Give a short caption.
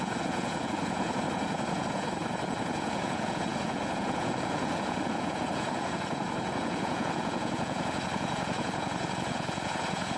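Helicopter in flight: a loud, steady rush of rotor and turbine noise with a thin steady whine above it, unchanging throughout.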